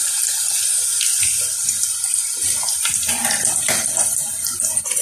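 Breaded chicken strips deep-frying in hot oil: a steady sizzle with crackling pops, and a few sharper clicks near the middle, as the golden pieces are lifted out.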